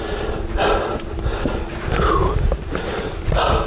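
A scrambler's heavy breathing: three or four loud, noisy puffs, one falling in pitch, with a few sharp knocks between them.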